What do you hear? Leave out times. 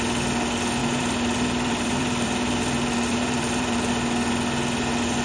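A 16mm film projector running: a steady mechanical noise with a constant low hum, unchanging in level.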